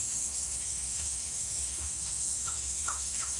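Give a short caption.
A steady hiss like running water, with a Samoyed licking its lips over it.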